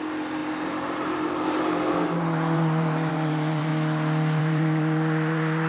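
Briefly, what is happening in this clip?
Ford Fiesta race car's engine pulling out of a corner and up the straight under load.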